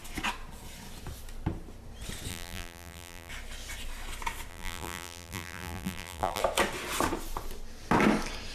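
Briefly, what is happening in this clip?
Hands handling a cardboard card box and plastic card cases on a tabletop: light rustling, scraping and small clicks.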